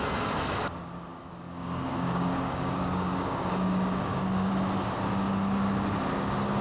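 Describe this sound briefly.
Engine and road noise of a bus heard from inside its cabin while it drives, a steady drone.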